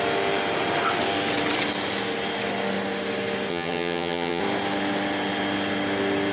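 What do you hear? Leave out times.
Hoover Elite Rewind Plus upright vacuum cleaner running steadily on a hard floor, with a few sharp clicks and rattles as it sucks up pieces of cereal.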